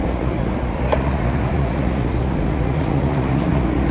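Wind buffeting and road rumble on the microphone of a handlebar camera on a moving bicycle, with one sharp click about a second in.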